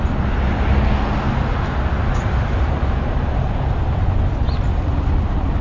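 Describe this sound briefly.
Steady low rumble of vehicle noise, level and unbroken throughout.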